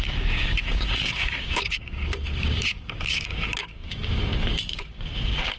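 Wind rumbling on the microphone of a handheld camera, with handling noise and a scattering of sharp clicks and knocks as the camera is moved around.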